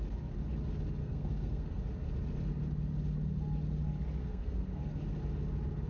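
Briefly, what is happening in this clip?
A car being driven: a steady low engine and road hum.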